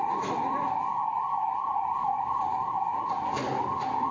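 Ambulance siren sounding in a fast, steady warble that rises and falls several times a second.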